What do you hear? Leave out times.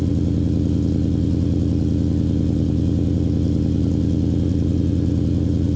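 Ford Mustang Mach 1 V8 idling steadily through 3-inch Magnaflow mufflers just after a cold start.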